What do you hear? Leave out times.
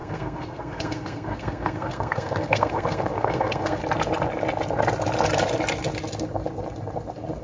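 A pot of pepper soup bubbling on the stove as a thick green purée of spinach and scent leaf is poured in from a metal bowl.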